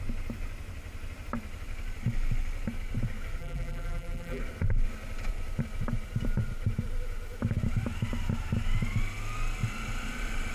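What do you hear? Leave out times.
Kawasaki Ninja 250R's parallel-twin engine idling.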